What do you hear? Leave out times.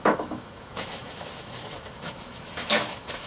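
Modelling supplies such as paint bottles and a small metal palette dish being handled on a worktable.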